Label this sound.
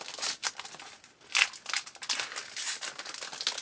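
foil wrapper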